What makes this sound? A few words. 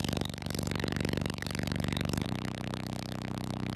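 car subwoofer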